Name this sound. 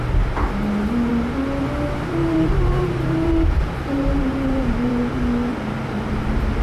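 humming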